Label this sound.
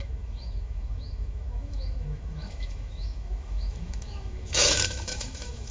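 frying onions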